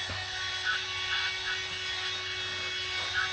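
Ambiano handheld cordless wet and dry vacuum cleaner running at a steady whine, its nozzle worked over a carpet car floor mat, with brief scratchy rasps now and then as it moves.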